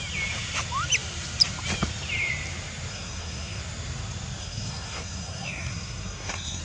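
Short high chirping animal calls that fall in pitch, repeated every second or two over a steady low hum, with a sharp click about one and a half seconds in.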